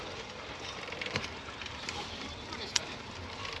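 Steady rushing of wind and rolling noise while moving along a velodrome track behind a track cyclist, with sharp clicks about one and a half and three seconds in.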